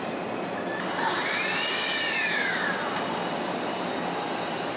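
Hankyu 1000-series electric train starting off. The motor inverter gives a whine that rises and then falls in pitch over about two seconds, beginning about a second in, over a steady hiss.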